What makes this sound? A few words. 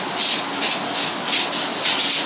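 puppies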